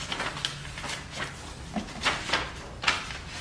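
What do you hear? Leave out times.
Paper template being peeled off a car's rear bumper fascia and handled: a run of short paper rustles and crinkles.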